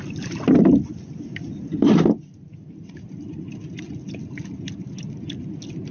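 Two loud dull thumps about a second apart, over a steady low rush of wind and water around a small outrigger boat, with faint light ticks in the quieter second half.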